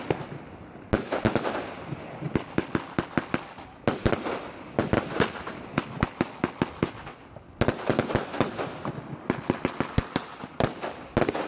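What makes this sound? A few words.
firework battery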